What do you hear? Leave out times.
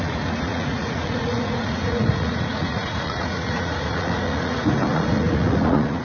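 Heavy diesel engine noise from a Hyundai 330 excavator working beside a dump truck: a steady running drone with a constant hum.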